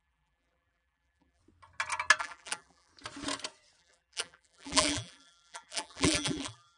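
Predator 212cc engine on a mini bike being pull-started: the recoil starter is yanked again and again, a short rattling crank about every second, and the engine does not catch.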